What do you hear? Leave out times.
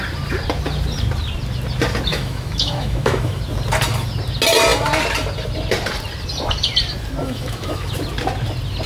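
A plastic fine-tooth comb scraping through hair and over the scalp, lifting dandruff flakes, in short scratchy strokes with sharp clicks.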